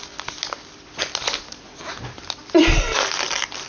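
Foil Pokémon TCG booster packs crinkling as they are handled and set down, with small scattered crackles and a louder rustle about three seconds in.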